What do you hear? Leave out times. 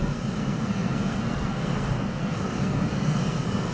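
Typhoon wind buffeting the microphone in a steady low rumble, with surf breaking against a concrete tetrapod breakwater.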